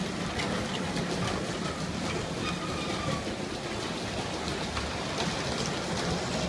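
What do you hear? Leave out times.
G scale model train running on its track: a steady whir and rattle from the motor and wheels rolling over the rails, with scattered faint clicks.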